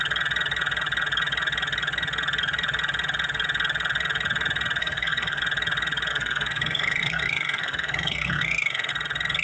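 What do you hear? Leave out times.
Whistle exhaust tip ('whistling pipe') on a vehicle's tailpipe, whistling with the engine running underneath.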